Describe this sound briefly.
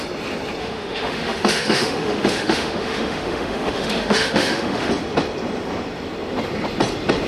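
Diesel-hauled freight train passing.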